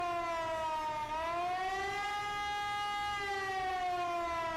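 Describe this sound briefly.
A loud siren-like wail, one tone with a rich set of overtones. Its pitch climbs quickly, holds briefly.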